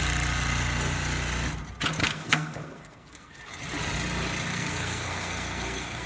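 FOXSEW programmable pattern sewing machine running faintly with a steady, fast stitching hum. A few sharp clicks come about one and a half seconds in, then the sound drops away for about a second before the running resumes.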